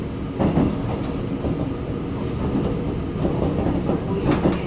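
Running noise heard from inside a Korail 331000-series electric multiple unit with IGBT VVVF traction. The wheels clack over rail joints, with louder knocks about half a second in and near the end.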